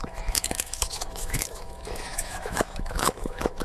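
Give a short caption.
Close-miked crunchy chewing and biting of raw vegetable and garlic, a dense run of sharp crunches with wet mouth sounds.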